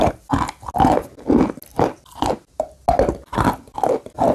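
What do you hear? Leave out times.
Chunks of chalk being bitten and chewed close to a clip-on microphone.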